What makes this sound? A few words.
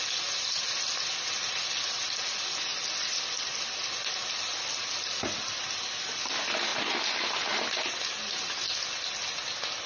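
frying food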